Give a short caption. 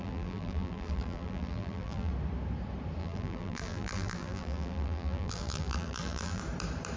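Fingernails tapping on a hard plastic toy chocolate bar.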